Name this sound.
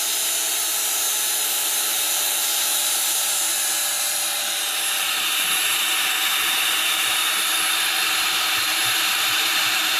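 CNC mill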